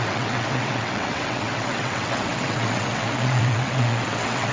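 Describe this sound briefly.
Steady rush of water spilling over a concrete weir in a moat.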